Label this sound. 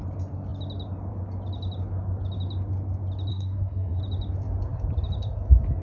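animal call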